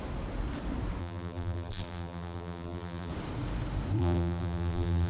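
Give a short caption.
Fast-flowing stream water rushing steadily, with wind rumbling on the microphone.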